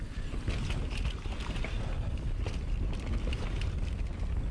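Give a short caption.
Wind rushing over the microphone of a mountain bike's POV camera at speed, a steady low rumble, with frequent knocks and rattles from the bike running over the rough trail.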